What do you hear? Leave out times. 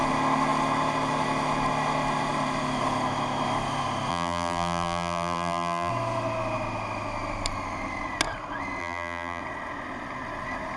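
Triumph Street Triple's three-cylinder engine heard from on the bike, with wind and road noise.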